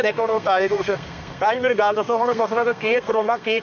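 Men talking, with a short pause about a second in.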